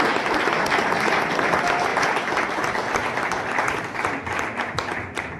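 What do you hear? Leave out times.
A hall full of seated guests applauding.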